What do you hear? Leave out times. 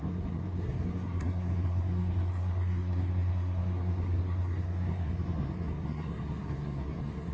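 Exo commuter train's diesel locomotive idling with a steady low drone.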